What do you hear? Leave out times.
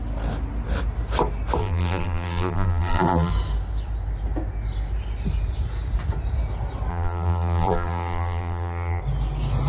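Kitchen knife cutting vegetables on a wooden board.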